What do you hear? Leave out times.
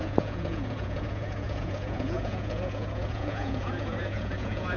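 A motor vehicle engine idling steadily, under the chatter of people talking, with a few brief clicks.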